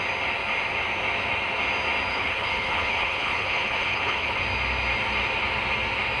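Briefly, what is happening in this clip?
Model freight train's cars rolling past on the layout track, with a steady high whir of wheels on rail and the running locomotive.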